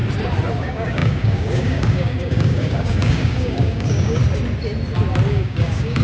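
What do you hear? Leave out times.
A basketball bouncing on a hardwood gym floor, with indistinct voices of players and spectators echoing around a large gymnasium.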